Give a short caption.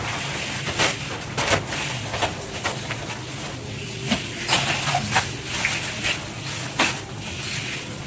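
Irregular light knocks, clicks and scrapes of household things being handled and set down during floor cleaning.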